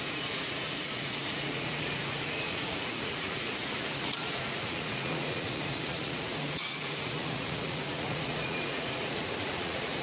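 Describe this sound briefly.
Steady machinery noise from a continuous mercerising range running in a textile mill.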